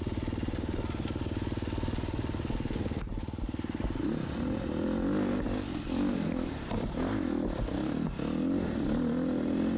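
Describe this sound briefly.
Dirt bike engine running under constantly changing throttle on a trail ride, the pitch rising and falling as it is revved.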